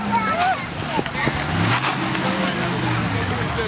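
Voices of onlookers talking, with a pickup truck's engine running low underneath as the truck drives slowly past at close range.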